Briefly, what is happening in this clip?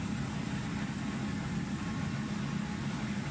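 Rice mill processing machinery running: a loud, steady mechanical drone with a low hum and a fainter higher whine that comes and goes.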